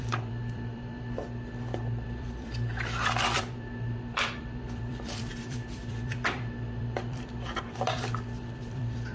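Handling of a phone's cardboard box and paper packaging: a brief rustle about two and a half seconds in and several sharp clicks and taps as pieces are set down and the accessory box is opened, over a low steady hum.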